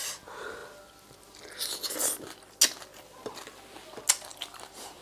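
Close eating sounds of someone sucking and crunching on pieces of blue swimming crab: slurping hisses near the start and about one and a half seconds in, and a few sharp clicks later on.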